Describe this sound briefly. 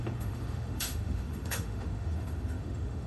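Scattered metal clicks and clinks from a hand tool and sheet-metal parts on a commercial clothes dryer whose front panel is off.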